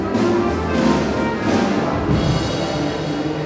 Vilnius, Shinkarenko jazz band
Shinkarenko jazz band at the international Vilnius Art11 fair opening